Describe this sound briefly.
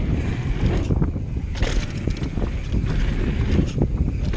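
Downhill mountain bike ridden fast, with tyres rumbling over dirt and wooden trail features and the bike clattering over bumps in frequent sharp knocks. Steady wind rushes over the camera microphone.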